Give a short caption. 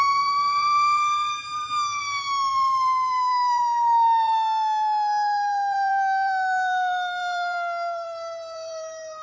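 Fire engine siren wailing, rising and falling in pitch several times.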